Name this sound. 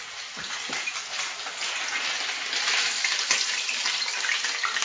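frying food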